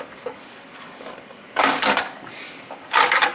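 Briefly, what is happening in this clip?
Ribbon-cable connectors being worked loose and pulled from the header sockets of an Andover Controls AC256M circuit board: scattered small plastic clicks.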